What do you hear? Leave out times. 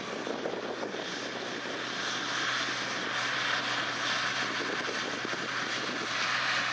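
Allis-Chalmers farm stock pulling tractor's engine running hard under load as it drags a weight-transfer sled.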